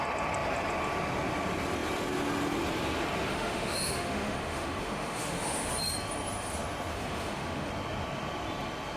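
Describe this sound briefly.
Two CFM56 jet engines of a Boeing 737-800 at takeoff thrust during the takeoff roll.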